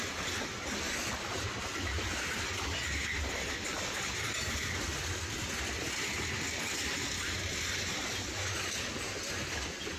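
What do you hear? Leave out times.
Freight train of tank cars rolling past, a steady rumble with the wheels clicking now and then over rail joints.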